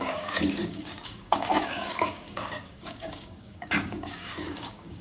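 A steel spoon scraping and knocking irregularly against a metal bowl while stirring thick, sticky cooked rice-flour dough.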